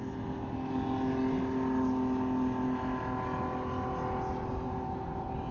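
A motor engine running with a steady droning pitch that eases off slightly after about three seconds.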